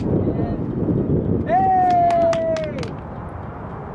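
Low wind rumble on the microphone, then a person's long held vocal cry lasting about a second and a half and falling slightly at the end, with a few sharp taps under it.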